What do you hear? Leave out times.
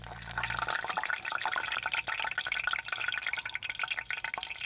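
Small birds deep-frying in hot oil in a clay pot.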